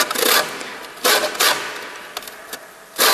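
Lemon zest being grated on the smallest holes of a box grater: about five short scraping strokes, two quick pairs and then a single stroke near the end.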